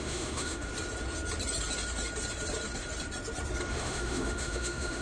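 Fingers stirring and rubbing a dry powder coating mix in a bowl, a soft steady rasping. There is one sharp click near the end.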